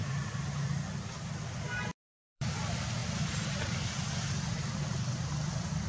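Steady street background noise with a low rumble of traffic. The sound drops out completely for about half a second a little over one and a half seconds in, then resumes.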